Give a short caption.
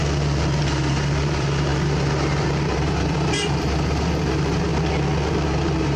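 Diesel engine of a Sany SY75 mini excavator running steadily at close range.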